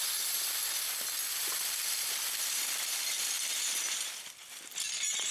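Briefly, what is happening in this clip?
Steel harrow sections being pulled around and shifted.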